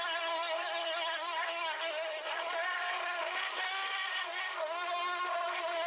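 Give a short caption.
Corded electric orbital polisher with a foam pad buffing rubbing compound on an oxidized plastic headlight lens, as a final polishing pass.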